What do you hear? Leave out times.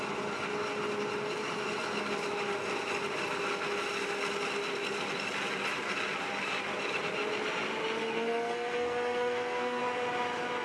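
Self-propelled forage harvester chopping maize, with a Fendt tractor pulling a silage trailer alongside: a steady machine drone with a high whine.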